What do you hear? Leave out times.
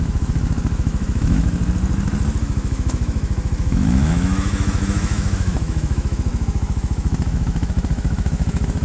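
Trials motorcycle engines: a steady low engine running underneath, with revs swelling up and dropping back several times as a bike works up a climb.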